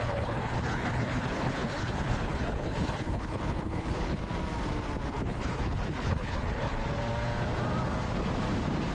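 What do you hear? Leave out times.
Two-stroke go-kart engine running hard, its pitch rising and falling over and over as the kart speeds up on the straights and lifts off for corners.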